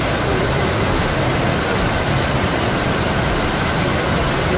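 Floodwater torrent rushing down a steep street channel: a steady, loud rush of water.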